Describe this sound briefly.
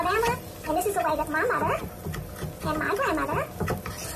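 A person's voice talking, indistinct, in short phrases with pauses.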